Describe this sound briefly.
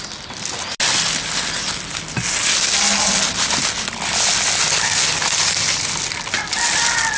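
Domestic chickens clucking, with a rooster crowing.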